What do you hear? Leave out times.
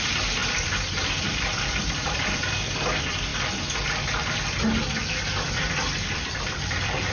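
Breaded chicken pieces frying in hot oil in a pot: a steady, even sizzle.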